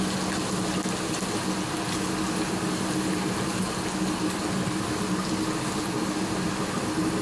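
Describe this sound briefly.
Marinated chicken 65 pieces deep-frying in hot oil in a steel kadai: a steady sizzle with small crackles and pops, over a low steady hum.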